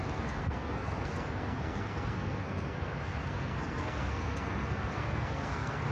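Steady outdoor street noise: an even hiss over a low, unsteady rumble, with one thump just under half a second in.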